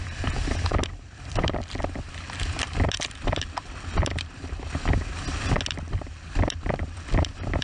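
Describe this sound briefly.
Wind buffeting the microphone with a heavy low rumble, over rushing water and the frequent, irregular slaps of an 81-litre wave windsurf board planing fast over chop.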